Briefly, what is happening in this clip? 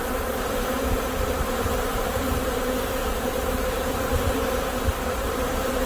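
A freshly collected swarm of honey bees buzzing at the hive entrance as they walk in: a steady, dense hum with a low rumble underneath and a few brief louder spikes.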